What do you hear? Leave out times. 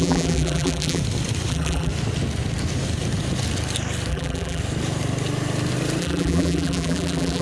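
Motorcycle engine running steadily while riding, with wind rushing over the microphone.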